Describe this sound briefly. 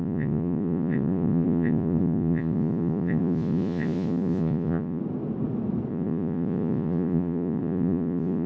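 Steady road and tyre noise inside a Tesla's cabin as it drives.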